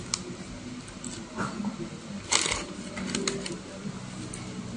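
Paper food wrappers rustling and crinkling as fries are picked out of them by hand, with a few soft clicks and one louder crinkle about two and a half seconds in.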